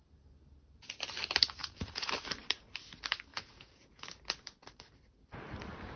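Plastic wrapper of a disposable hand-warmer hot pack being crinkled and torn open: a dense run of sharp crackles. Near the end it gives way to steady outdoor street ambience.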